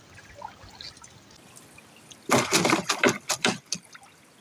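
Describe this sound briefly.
Water dripping and splashing in irregular bursts as a drift gill net is worked in from the water.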